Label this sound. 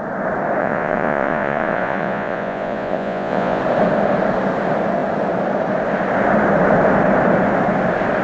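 ocean waves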